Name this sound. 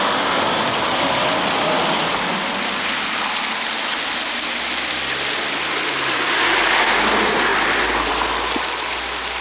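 traffic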